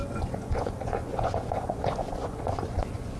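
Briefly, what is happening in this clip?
A whisk stirring thick ganache in a glass bowl as butter is worked in.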